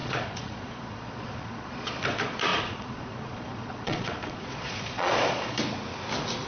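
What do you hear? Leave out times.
Fingertips tapping and brushing across a large sheet of white paper: scattered light taps and scrapes.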